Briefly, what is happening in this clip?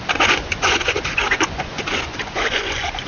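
Shallow river water trickling and lapping.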